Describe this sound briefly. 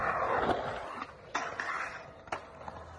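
Skateboard wheels rolling over street pavement, broken by sharp cracks of the board popping and slapping down on landings, in several short runs.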